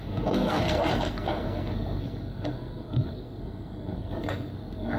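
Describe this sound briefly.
Plastic parts of a Transformers action figure clicking and rattling as it is handled and its joints are moved. The clicks are scattered.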